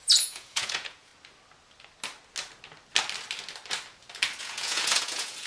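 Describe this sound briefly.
Thin clear plastic protective film peeled off an iMac's screen and crinkled in the hands: irregular crackling and rustling.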